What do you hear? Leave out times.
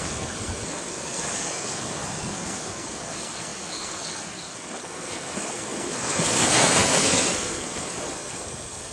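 Sea waves washing against a seawall and shore.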